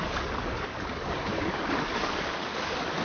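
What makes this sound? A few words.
ocean waves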